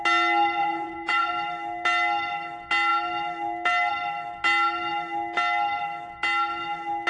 La Sentinelle - Département du Nord
Église Ste Barbe
Volée
France métropolitaine, France, 25 March 2021, 14:15